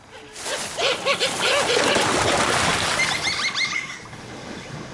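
Capybaras splashing into the water as they flee a jaguar attack, loudest about two seconds in, with a quick run of short animal calls about a second in. Birds chirp near the end.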